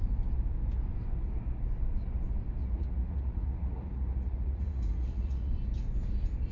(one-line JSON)
{"title": "Yangmei City, Taoyuan County - Taiwan High Speed Rail", "date": "2014-01-30 19:15:00", "description": "Taiwan High Speed Rail, from Taoyuan Station to Hsinchu Station, Binaural recordings, Zoom H4n+ Soundman OKM II", "latitude": "24.90", "longitude": "121.08", "timezone": "Asia/Taipei"}